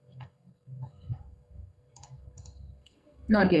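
A handful of faint, scattered computer mouse clicks while a screen share is being set up, followed near the end by a man's brief spoken hesitation.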